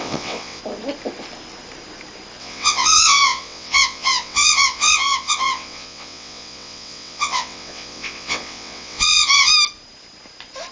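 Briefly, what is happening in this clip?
Squeaky dog toy squeezed by rat terriers in play, going off in quick runs of several high-pitched squeaks at a time.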